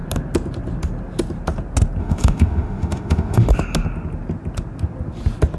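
Keys being typed on a computer keyboard in irregular short runs of clicks, with one louder keystroke a little past halfway.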